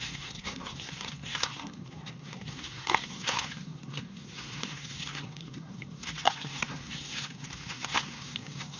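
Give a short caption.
A wet, gritty black concrete block crumbling apart in hands over a basin of water, with lumps and grit splashing and trickling into it. Continuous sloshing and crunching with many small sharp clicks.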